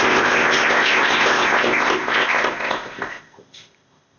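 Audience applause, many hands clapping together, dying away about three seconds in.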